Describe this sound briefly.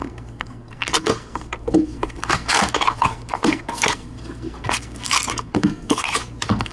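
Hockey card packs being torn open and handled: an irregular run of short crinkles, rips and clicks from the wrappers and the cards, with a few denser flurries.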